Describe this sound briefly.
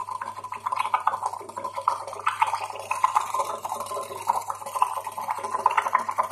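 Steam wand of a SOWTECH 3.5-bar espresso machine frothing milk in a stainless steel pitcher.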